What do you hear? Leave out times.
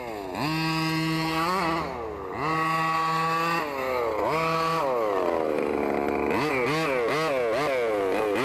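A 1/5-scale Redcat monster truck's small two-stroke gas engine revving up and down over and over as the truck is driven.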